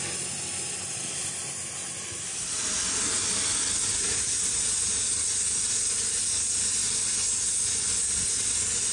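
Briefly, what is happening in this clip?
Gas welding torch flame hissing steadily while filler rod is melted into a crack in an alloy wheel rim.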